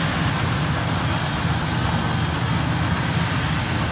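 Steady low engine rumble under a wide hiss from vehicles running at the scene.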